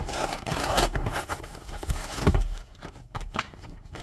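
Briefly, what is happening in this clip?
Paper packaging being torn open and crumpled by hand.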